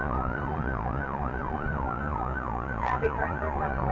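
Police car sirens from the pursuing cruisers sounding together: one yelping fast, about three or four sweeps a second, and another wailing slowly up and then down, over road noise from the moving cruiser. A brief sharp click comes about three seconds in.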